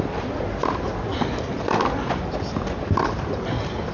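Tennis ball struck by rackets in a rally: three sharp pocks about a second apart, the middle one the loudest.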